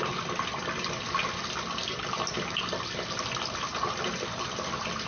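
Water trickling steadily through a small acrylic meandering-river flow model fed by a hose at 1.65 litres a minute, with many small drips and splashes over a steady low hum.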